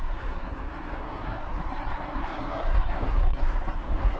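Airbus A350's Rolls-Royce Trent XWB jet engines running as the airliner rolls down the runway: a steady rumble that grows louder about halfway through, with wind on the microphone.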